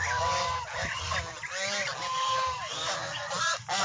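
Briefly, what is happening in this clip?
A flock of white domestic geese honking loudly and almost continuously, many calls overlapping.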